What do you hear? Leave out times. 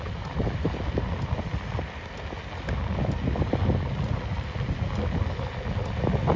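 Wind buffeting the microphone as a low rumble.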